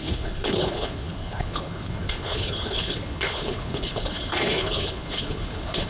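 Chopped vegetables sizzling in hot oil in a large metal wok while a metal ladle stirs them, scraping and knocking against the pan. The knocks come more often in the last couple of seconds.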